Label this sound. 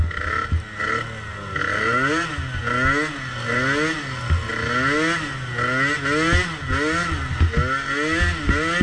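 dirt bike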